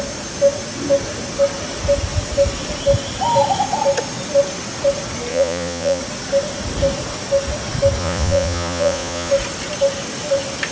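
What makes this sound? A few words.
bird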